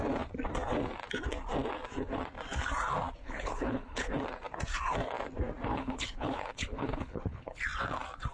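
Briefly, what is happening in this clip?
Shaved ice coated in milk powder being bitten and chewed in big mouthfuls close up: a dense, continuous run of crisp crunches.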